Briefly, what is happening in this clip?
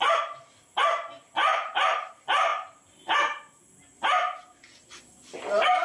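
Dog barking over and over in quick runs of several barks, with short pauses between runs: excited barking at feeding time, waiting for the food bowls.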